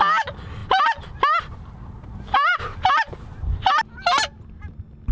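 A hunter's Canada goose call blown to work incoming geese: loud honks and clucks with a sharp break in pitch, a quick run at the start, then pairs of honks spaced about a second apart that stop about four and a half seconds in.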